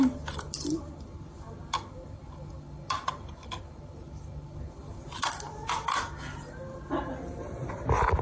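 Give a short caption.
Hard plastic toy figures clacking against each other and tapping on a tile floor: scattered sharp clicks.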